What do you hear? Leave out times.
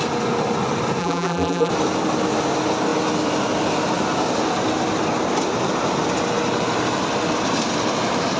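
Tracked rice combine harvester running steadily while cutting and threshing paddy: a loud, unbroken machine drone with a constant hum.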